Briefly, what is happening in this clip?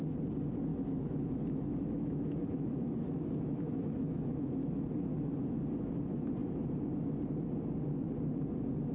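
Steady cabin noise inside an Airbus A319 in descent: a low, even roar of airflow and jet engines, unchanging throughout.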